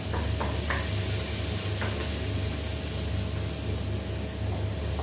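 Chopped garlic and onion sizzling in hot oil in a frying pan as a sauté begins, with a few light taps of a wooden spoon against the plate and pan.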